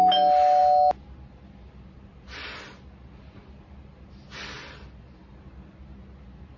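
A doorbell chime rings a loud two-note ding-dong, high then low, and cuts off abruptly about a second in. Two soft hissing sounds follow later.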